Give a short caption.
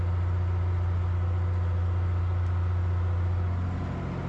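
Tractor engine pulling a plough.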